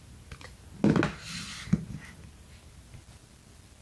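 White cardboard iPhone box and lid being handled and set down: a couple of sharp knocks about a second in, a brief rustle, then another light tap.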